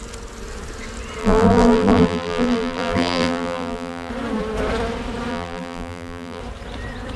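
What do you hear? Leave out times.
Honey bee colony buzzing around an open hive as brood frames are lifted out. The colony has a newly mated queen that is laying.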